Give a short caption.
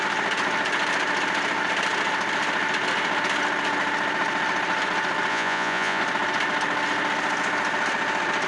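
Shifeng SF350L mini tractor's diesel engine running steadily under load, powering a 1.4 m rotary tiller that churns through the soil. It is a continuous engine drone with a steady high tone on top.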